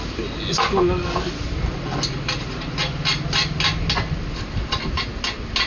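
Metal parts of a sewing machine stand knocking and clicking as they are handled and a frame section is lifted upright. A sharp clank about half a second in is the loudest, followed by a string of lighter clicks at a few per second.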